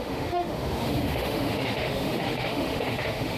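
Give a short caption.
A passing train grows louder as it approaches.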